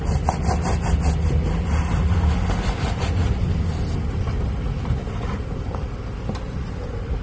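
2014 Lexus LX 570's V8 engine running at low revs as the SUV crawls up a dirt mound, with scattered crunches from the tyres on loose dirt in the first second or two. The rumble eases a little after about three seconds.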